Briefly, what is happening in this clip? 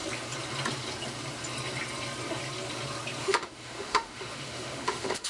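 Steady sound of water running in a reef aquarium's plumbing.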